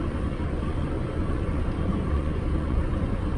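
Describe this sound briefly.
A vehicle engine idling steadily, a low rumble with a few brief louder low bumps.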